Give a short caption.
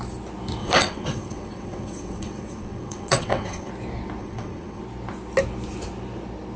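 Small metallic clicks of lock-picking tools against a Mul-T-Lock MT5+ euro cylinder's keyway as tools are changed and inserted.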